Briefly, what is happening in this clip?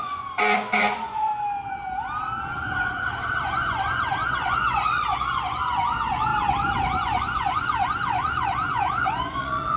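Fire engine on an emergency run.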